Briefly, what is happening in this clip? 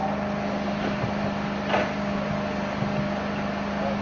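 Steady low machine hum of even pitch.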